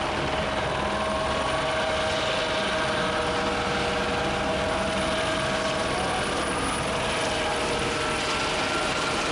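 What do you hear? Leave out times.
Helicopter taking off and flying overhead.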